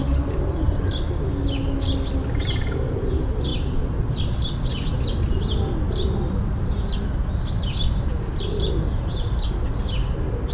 Waligórskiego, Wrocław, Polska - Covid-19 Pandemia
Covid 19 at Le Parc Południowy, est un parc paysager de la ville de Wrocław situé dans le sud de la ville (arrondissement de Krzyki - Quartier de Borek). Il a une grande valeur de composition et de dendrologie.
Parmi les spécimens remarquables du parc on peut citer : le taxodium (Taxodium distichum), le tulipier de Virginie (Liriodendron tulipifera), le noyer blanc d'Amérique (Carya ovata) et une espèce que l'on rencontre rarement en Pologne, le marronnier d'Inde à feuilles digitées (Aesculus hippocastanum Digitata).